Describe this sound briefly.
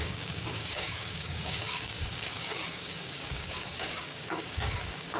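Chopped onion frying in a nonstick wok with a steady sizzle.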